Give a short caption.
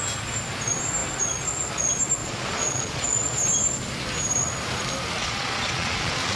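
Street traffic noise.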